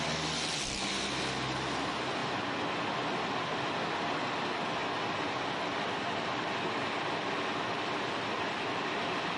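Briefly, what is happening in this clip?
Kadıoğlu walnut hulling machine running, churning green-husked walnuts as it strips the hulls, a dense steady rushing noise.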